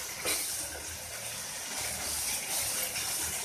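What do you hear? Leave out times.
Thick onion-tomato masala sizzling in a kadai over a high flame while a wooden spatula stirs it, with a few sharper scrapes of the spatula against the pan. The masala is being fried down (bhuna) on high heat.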